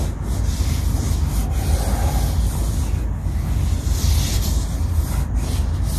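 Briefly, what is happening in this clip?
A dark drawing stick scraping across paper clipped to a drawing board, drawn as one continuous line, with a few brief breaks where the stroke lifts or turns.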